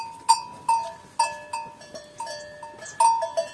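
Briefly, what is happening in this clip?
Cowbells on a small herd of cattle clanking irregularly as the cows move and feed, with short ringing strikes at the same few pitches.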